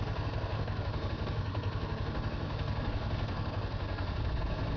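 Yamaha XT250 Serow's air-cooled single-cylinder four-stroke engine idling with an even, fast beat, and a couple of brief louder knocks near the end.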